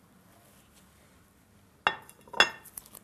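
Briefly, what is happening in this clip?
Dishes handled on a counter.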